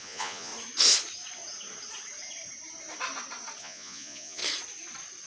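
Calf snorting close to the microphone: two short, noisy exhalations, a loud one about a second in and a softer one about four and a half seconds in, with faint shuffling in between.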